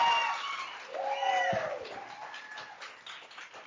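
Audience applauding, with loud shouted cheers about a second in. The clapping fades away toward the end.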